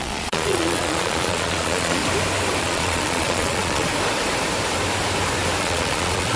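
Public fountain's many water jets spraying and splashing down into the basin, a steady rush of falling water that gets louder about half a second in.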